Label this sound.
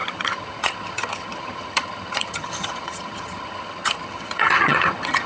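scissors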